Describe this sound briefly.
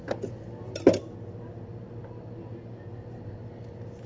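Kitchen knife and avocado being handled on a cutting board: two light knocks.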